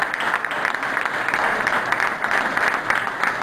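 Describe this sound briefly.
An audience applauding with sustained, dense hand-clapping.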